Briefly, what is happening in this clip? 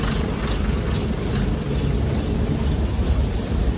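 Class 101 diesel multiple unit running slowly past at close range, its diesel engines droning steadily.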